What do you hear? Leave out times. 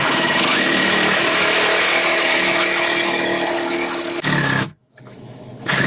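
DeWalt cordless reciprocating saw with an extra-long blade cutting through the thick fiberglass of an old built-in freezer box.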